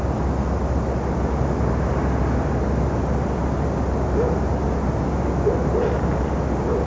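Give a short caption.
Night-time city ambience: a steady low rumble.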